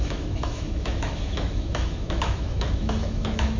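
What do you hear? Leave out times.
Table tennis rally.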